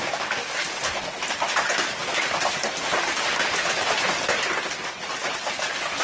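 Hail falling steadily: a dense, even clatter of many small stones striking the ground.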